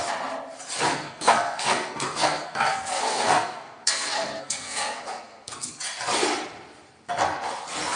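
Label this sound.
plastering trowel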